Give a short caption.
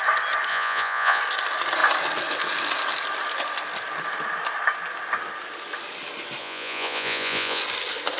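Hornby OO gauge model LMS Stanier Class 4P locomotive running in around a model railway layout: its electric motor whirring and its wheels clicking over rail joints and points.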